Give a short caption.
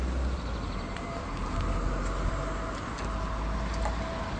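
A road vehicle passing, a low rumble that swells and fades.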